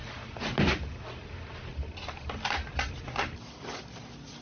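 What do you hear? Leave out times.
A few scattered knocks and taps.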